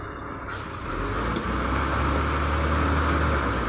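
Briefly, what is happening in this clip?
Heavy tractor-trailer truck's diesel engine running low.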